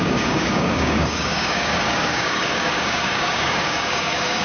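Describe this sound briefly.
MEBOR HTZ 1200 Plus horizontal band sawmill running and sawing through a log. Spells of harsher, hissing cutting noise alternate several times with steadier running that carries a thin whine.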